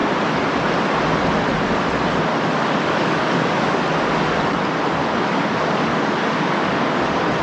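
Steady rushing of flowing river water, an even hiss with no breaks or single events.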